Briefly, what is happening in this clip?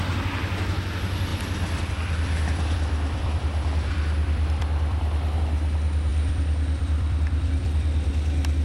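Freight train passing.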